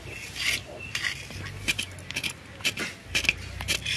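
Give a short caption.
A knife scraping singed hair and skin off goat legs in a run of short rasping strokes.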